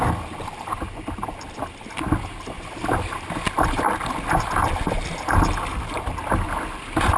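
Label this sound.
river rapids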